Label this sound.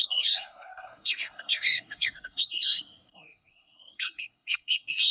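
magpie-robin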